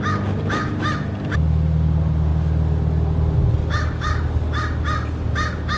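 A crow cawing: four quick caws, a pause of about two seconds, then six more. Underneath runs a steady low hum that shifts in pitch about one and a half seconds in.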